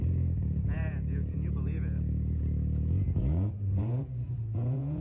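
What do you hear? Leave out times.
1993 Mazda RX-7's twin-turbo rotary engine idling.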